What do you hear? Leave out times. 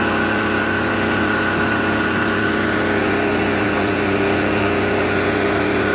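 Motorboat engine running steadily at towing speed.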